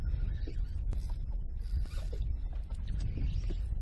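Fishing reel working a hooked fish: irregular mechanical clicking and ticking from the reel, over a steady low rumble of wind on the microphone.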